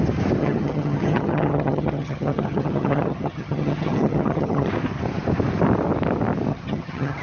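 A big fire burning through buildings: a loud, continuous rush of noise full of crackles and pops, with wind buffeting the microphone.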